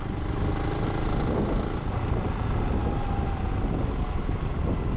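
Motorcycle riding at road speed: a Yamaha WR250X's single-cylinder engine running steadily under a rush of wind noise on the microphone.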